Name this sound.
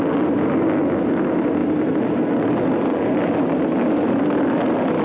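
motorcycle engine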